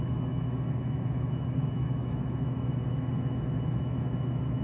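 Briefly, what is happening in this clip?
Rolls-Royce AE 3007 turbofans of an Embraer ERJ-145XR heard from inside the passenger cabin.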